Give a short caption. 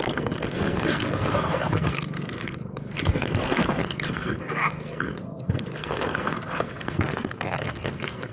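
Camera handling noise on the microphone: irregular rubbing, crinkling and knocks as the camera is positioned and adjusted among rice plants.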